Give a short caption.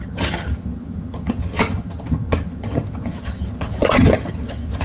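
A cardboard trading-card hanger box being handled and torn open by hand: a few low bumps against the table.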